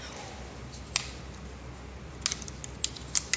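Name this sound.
lighter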